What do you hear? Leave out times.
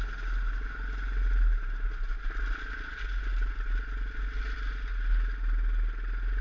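KTM off-road motorcycle engine running steadily as the bike is ridden over a rough, stony track, with a strong constant low rumble underneath.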